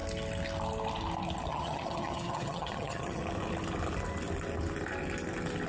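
Hot milky masala tea poured in a thin stream from a height into a ceramic mug, splashing and frothing as the mug fills.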